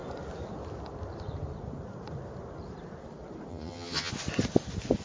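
Wind rumbling on a phone microphone outdoors, then a quick run of short knocks and rustles in the last two seconds.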